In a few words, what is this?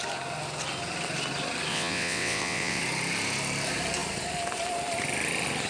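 auto-rickshaw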